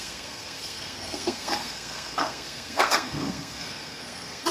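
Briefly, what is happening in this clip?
Aluminium scaffold tower parts knocking and clanking as the top guardrail tubes are handled and fitted.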